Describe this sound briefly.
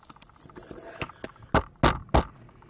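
Trading cards and clear plastic wrap handled on a tabletop: soft rustling and scraping.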